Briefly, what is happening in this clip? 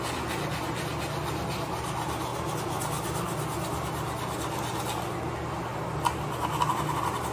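Manual toothbrush scrubbing teeth, a wet scratchy brushing that comes and goes in strokes, over a steady low hum.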